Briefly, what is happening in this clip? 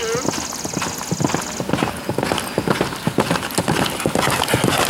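A horse galloping on grass close by.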